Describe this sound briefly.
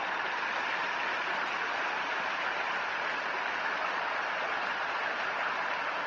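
Small mountain stream cascading over boulders and fallen logs.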